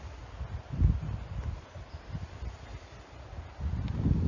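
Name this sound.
wind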